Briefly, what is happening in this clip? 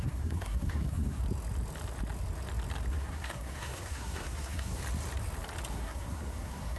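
Bicycle rolling along a tarmac path.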